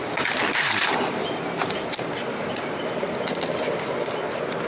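Sandpaper and a plywood sanding disc being handled by hand. A short scraping rustle comes about half a second in and lasts about half a second, and a few light clicks and taps follow.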